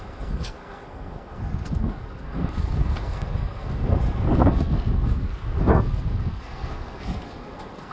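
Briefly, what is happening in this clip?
Gusty wind buffeting the microphone.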